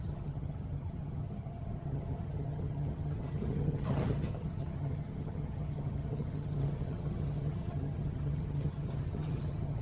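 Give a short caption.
Caterpillar C13 ACERT inline-six diesel of a NABI 40-foot transit bus running steadily, with a ZF Ecomat automatic transmission, heard from the rear seats inside the bus.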